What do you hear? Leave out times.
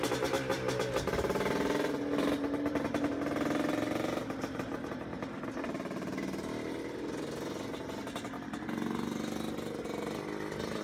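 1991 Yamaha Blaster's single-cylinder two-stroke engine on a Toomey exhaust pipe, kick-started cold.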